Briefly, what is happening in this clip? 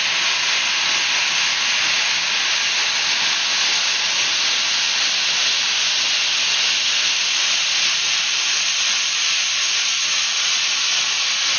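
Friction stir welding of an aluminium plate: a steady loud hiss from the compressed-air nozzle aimed at the rotating tool as it traverses the joint.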